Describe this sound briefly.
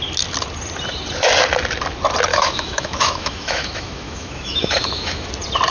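Irregular clicks and crunches of a homemade plastic-tube hand seeder being pushed into damp garden soil and pulled out again, its beak opening to drop green bean seeds, as the row is sown.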